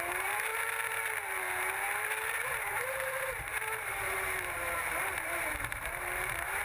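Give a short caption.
Kart cross buggy's motorcycle engine racing, heard from on board: the revs climb and fall repeatedly through gear changes and corners, with sudden drops in pitch at each shift. Heavy wind and road noise on the mounted camera runs underneath.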